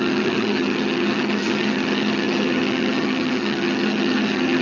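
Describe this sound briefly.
Loaded logging truck's diesel engine running at a steady low speed as it works down a muddy dirt road, getting gradually louder as it comes closer.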